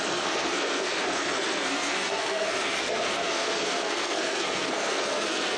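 SSO-2000 roll-fed OPP labelling machine running, with a steady, even mechanical noise as jars move through on the conveyor.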